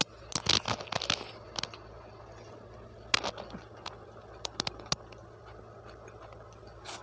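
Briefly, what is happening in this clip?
Close-miked eating: bites and chewing of pizza, with scattered sharp crunches and clicks of the crust.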